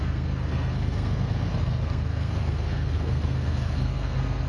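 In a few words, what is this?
freight train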